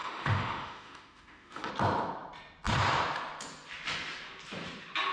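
Hand rivet tool setting blind rivets through a PVC-coated metal angle strip into a composite pool's wall: a series of sharp clicks and snaps, the loudest about two and a half seconds in, as the tool is squeezed and the rivet stems break off.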